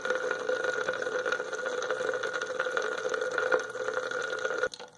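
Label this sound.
chemical reaction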